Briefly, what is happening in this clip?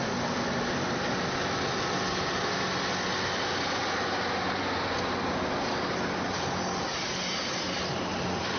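Passenger cars rolling past at close range behind Nickel Plate Road 2-8-4 steam locomotive 765.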